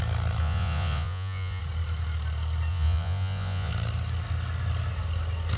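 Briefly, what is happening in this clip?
Powertrac Euro 55 tractor's diesel engine working under load as it drags a karaha earth-leveling scraper through sand. The revs rise and fall several times.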